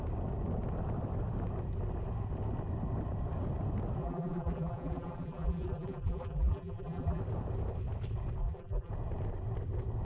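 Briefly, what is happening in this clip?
Steady wind noise on the microphone and rumble from a mountain bike rolling downhill on a dirt trail, with a few sharp clicks and rattles.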